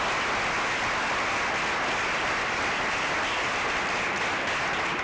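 Audience applauding loudly and steadily, a dense clatter of many hands.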